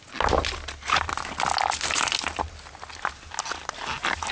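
Dry leaves and twigs crunching and rustling in irregular bursts, with a few sharp snaps.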